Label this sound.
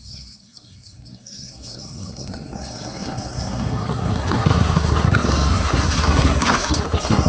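motorcycle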